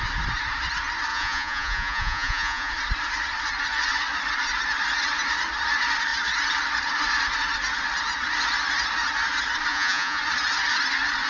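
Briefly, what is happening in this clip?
A large flock of pink-footed geese passing overhead: a dense, steady chorus of many overlapping honking calls.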